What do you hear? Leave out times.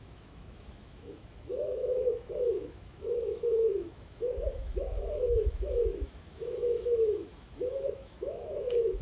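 A pigeon cooing.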